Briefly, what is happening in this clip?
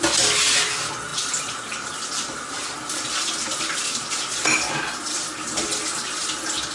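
Kitchen tap running into a sink while dishes are washed, with clinks and knocks of crockery and cutlery.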